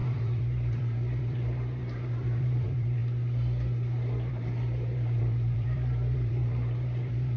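Steady low hum of the vent fan in the over-the-range microwave above the stove.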